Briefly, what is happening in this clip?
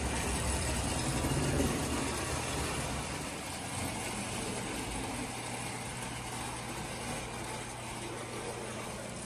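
Lionel standard gauge electric toy train running on metal track, a steady motor whir and wheel rumble.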